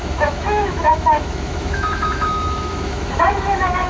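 Heavy diesel engine running steadily with a low rumble, with a voice in short pitched phrases over it.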